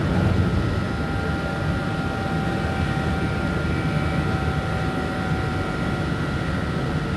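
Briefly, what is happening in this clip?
Cab noise of an SNCF BB 27300 electric locomotive on the move: a steady low rumble from the running gear with a constant high whine over it. A few sharp clicks come through at irregular intervals.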